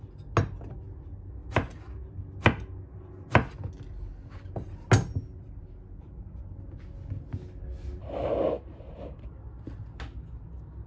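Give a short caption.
Chef's knife chopping through eggplant onto an end-grain wooden cutting board.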